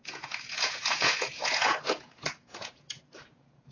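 Plastic-foil wrapper of a hockey trading-card pack being torn open and crinkled by hand, a quick run of crackles and rustles lasting about three seconds, loudest about a second and two seconds in.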